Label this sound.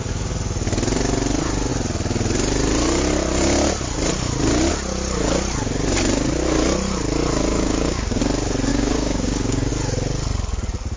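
motorcycle engine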